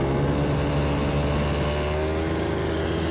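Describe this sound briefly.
Snowmobile engine running while riding, its pitch rising and falling again and again with the throttle, over a steady hiss.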